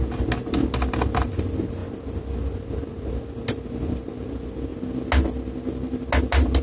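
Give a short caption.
Irregular small clicks, taps and now and then a louder knock of a screwdriver and fingers undoing the screws in the plastic bottom case of a Dell Inspiron 3793 laptop.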